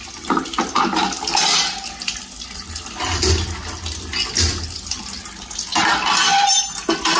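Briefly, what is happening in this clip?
Tap water running and splashing onto plastic fan parts in a sink as they are rinsed and turned by hand under the stream, with uneven surges of splashing.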